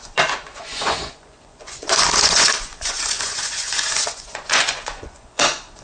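A Love Your Inner Goddess oracle card deck being shuffled by hand: papery rustling in short bursts, loudest about one and a half to two and a half seconds in, with one sharp click near the end.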